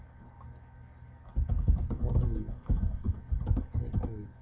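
Typing on a computer keyboard, with irregular key clicks and thumps starting about one and a half seconds in, and a low voice under them.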